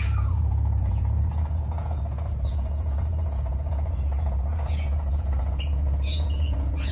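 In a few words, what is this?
animal calls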